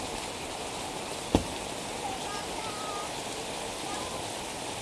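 Steady rain falling on a paved street and roofs, a constant hiss. About one and a half seconds in, one sharp thump stands out above the rain.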